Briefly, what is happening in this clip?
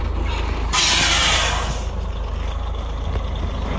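Heavy diesel machinery engines running steadily.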